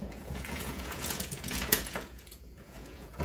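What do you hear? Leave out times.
Cardboard pieces of a 1000-piece Ravensburger jigsaw puzzle clattering and rustling as the assembled puzzle is broken apart by hand and the pieces are scooped into the box.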